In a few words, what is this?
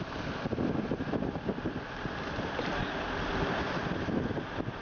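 vehicle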